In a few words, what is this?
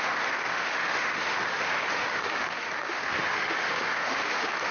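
applause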